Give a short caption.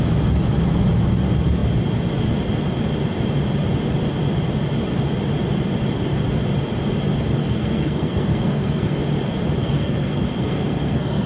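Automatic car wash machinery heard from inside the car: a steady low droning rumble with a thin high whine.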